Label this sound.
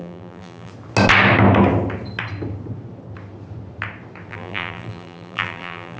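pool break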